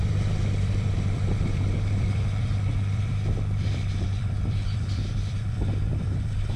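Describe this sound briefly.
John Deere 8100 tractor's six-cylinder turbodiesel running steadily under load as it pulls an offset disc harrow through the soil, a constant low drone.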